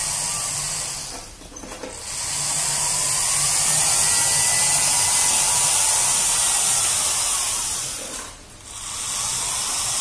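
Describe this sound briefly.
Two H0-scale MTB 'Bardotka' diesel locomotive models running on track: a steady whirring hiss from their motors and drives, with a faint whine that shifts slightly in pitch, and no odd noises.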